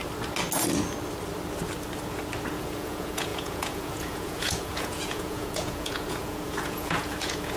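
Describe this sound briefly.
Small clicks and knocks of plastic parts and small tools being handled while an RC car is taken apart.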